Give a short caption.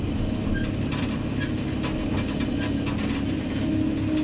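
Kobelco excavator's diesel engine and hydraulics running steadily under working load, heard from inside the operator's cab.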